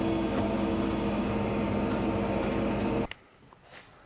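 Fendt tractor engine running steadily, heard from inside the cab while it pulls a slurry tanker. The drone cuts off suddenly a little over three seconds in, leaving a faint low hum.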